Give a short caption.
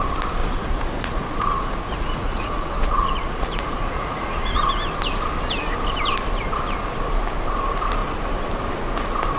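Early-morning tropical forest ambience.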